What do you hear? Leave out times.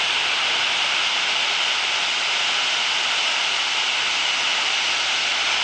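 Boeing 737-800's CFM56-7B turbofan engines running at low taxi power: a steady, even rushing noise with a hissing high edge that does not change in level.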